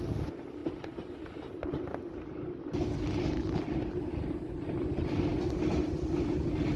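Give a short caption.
Train carriage running along the line.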